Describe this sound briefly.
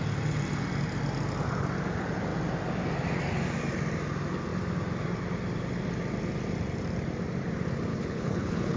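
Road traffic.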